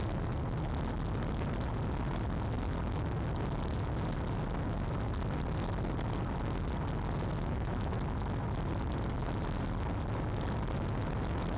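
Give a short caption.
Loud, steady low rumble of wind buffeting the microphone of a camera on a moving road bike, mixed with road noise.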